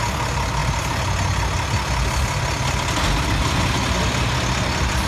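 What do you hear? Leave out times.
A big fire-rescue truck's engine rumbles as it goes by slowly.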